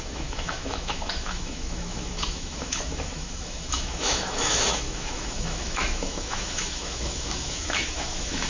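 Close-up eating sounds from a man eating rice and silkworm pupae by hand: chewing and lip smacking, with scattered soft clicks and squishes of fingers working the food on a plastic plate. The loudest is a short wet burst about four and a half seconds in.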